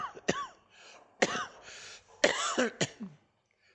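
A man coughing and clearing his throat: about five short, sudden coughs over the first three seconds.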